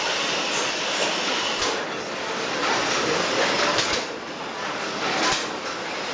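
Paddle steamer's engine running in the engine room: a steady mechanical hiss and whir, with an occasional sharp knock a few times.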